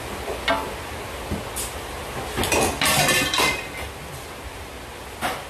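Screwdriver and small metal parts clinking and knocking against the plastic back of a flat-screen TV. Single knocks come at about a half and one and a half seconds in, then a dense, loud clatter about two and a half seconds in, and two more knocks near the end.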